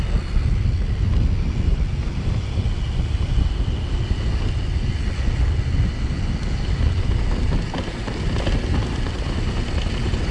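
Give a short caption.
Mountain bike riding downhill on a dry dirt trail: steady wind rumble on the microphone over the rolling of knobbly tyres and the rattle of the bike.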